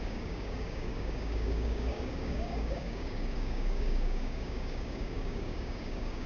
Sound effects > Other mechanisms, engines, machines
20250515 1633 laptop noise phone microphone
atmophere, recording, field